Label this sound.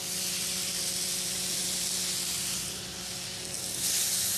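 frying food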